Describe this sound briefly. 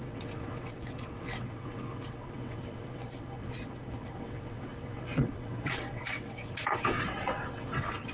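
Garlic cloves being peeled by hand: faint, scattered clicks and dry crackles of papery skin.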